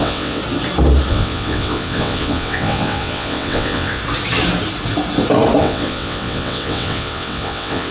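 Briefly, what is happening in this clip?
Steady running-water sound in a kitchen.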